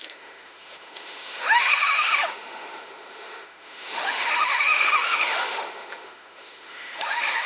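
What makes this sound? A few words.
animal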